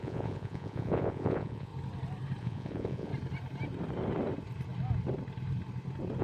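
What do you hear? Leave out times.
Polaris RZR side-by-side engine running and revving as the vehicle crawls over steep slickrock.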